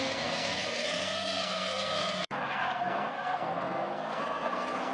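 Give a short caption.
Several drift cars sliding through a corner together, their engines revving up and down hard over a continuous squeal of spinning, sliding tyres.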